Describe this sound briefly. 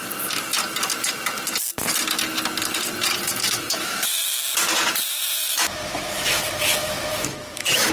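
Hand tools working bolts on a car's radiator support: a run of clicks, rattles and metal knocks, with abrupt breaks between short stretches.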